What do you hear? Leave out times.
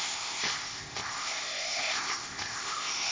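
Modified Polaroid Sun 660 instant camera with a high-speed prototype motor, cycling again and again. The motor and gears whir in a repeating rising-and-falling whine with clicks as it drives frames out of the camera. The shutter is propped so it cannot close, so the camera keeps cycling.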